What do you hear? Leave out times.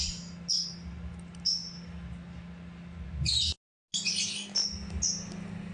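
Pet bird chirping in short, quick calls again and again, over a steady low hum.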